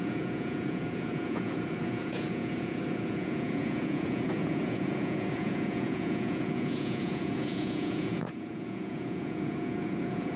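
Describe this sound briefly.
Automatic tunnel car wash running: a steady hum of motors and pumps under spraying water and cloth brush strips swishing over a car. A few sharp knocks cut through.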